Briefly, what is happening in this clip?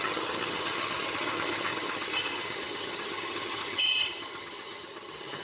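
A steady mechanical drone, like a motor or engine running, continuous and loud.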